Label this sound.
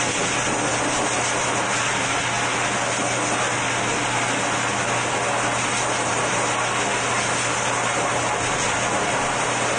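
hair dryer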